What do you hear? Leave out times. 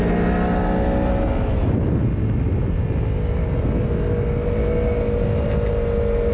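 Aprilia Tuono V4 Factory's V4 engine heard onboard at track pace.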